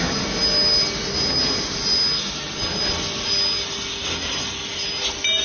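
2 kW laser tube-cutting machine running as it cuts thin stainless steel square tube: a steady, loud rushing hiss from the cutting head and machine. A short, high whine of several tones comes briefly near the end.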